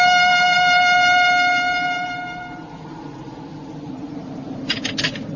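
Trumpet holding a long final note that fades away about two and a half seconds in, leaving a low hum with a couple of short soft noises near the end.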